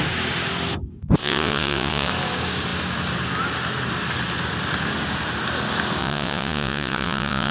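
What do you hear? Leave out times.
Motor vehicle engines running with a steady hum under a constant hiss.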